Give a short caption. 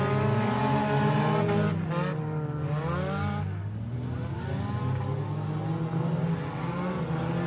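Several figure-8 race cars' engines running hard at once, their notes rising and falling as the cars accelerate and back off.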